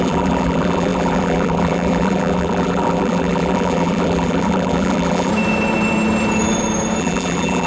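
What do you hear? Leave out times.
Scania N230UD double-decker bus heard from inside the cabin, its diesel engine and drivetrain running as the bus drives.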